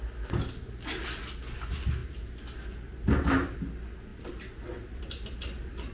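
A few dull knocks and clatters of small objects being handled or set down, the loudest about three and a half seconds in, with light ticks near the end, over a low steady room hum.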